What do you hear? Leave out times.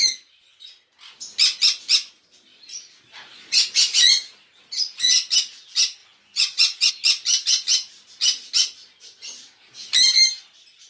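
Green-cheeked conures (yellow-sided and pineapple mutations) squawking: loud, harsh, high calls in quick series.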